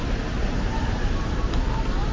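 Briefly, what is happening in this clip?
Low, steady street-traffic rumble.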